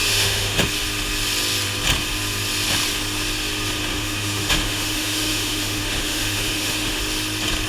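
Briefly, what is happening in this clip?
Outboard motor on a small aluminium boat running steadily at speed, with rushing water and spray and sharp knocks now and then as the hull slams into the chop.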